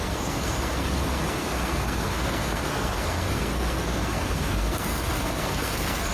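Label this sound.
wind noise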